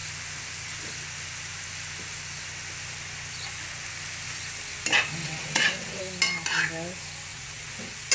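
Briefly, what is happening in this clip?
Sliced bitter melon and tomato sizzling steadily in a frying pan.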